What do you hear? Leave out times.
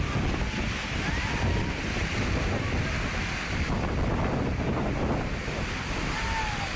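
Water rushing out of a dam's open spillway gates in a loud, steady wall of noise, with wind and spray buffeting the microphone.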